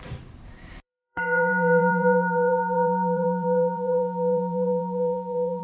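After a second of faint room tone and a brief dead silence, a deep bell-like tone is struck about one and a half seconds in and rings on steadily, its loudness wavering in a slow pulse.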